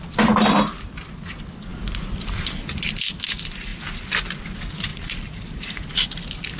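Soft crinkling and tearing from hands working something small, with scattered sharp crackles. A short, louder rustle about half a second in.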